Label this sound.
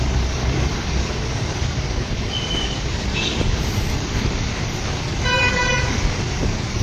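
traffic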